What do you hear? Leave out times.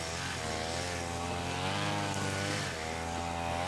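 An engine running.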